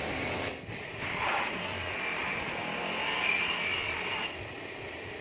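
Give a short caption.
Bench buffing motor running with an aluminium motorbike wheel hub pressed against its spinning wheel, a steady rasping whir of metal being worked.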